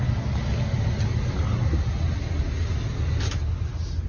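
Ford Econoline E-250 van's engine idling, a low steady rumble heard inside the cabin, with a brief click about three and a half seconds in.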